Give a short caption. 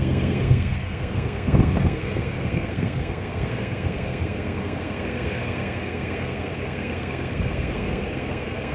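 Steady low hum under a constant outdoor hiss.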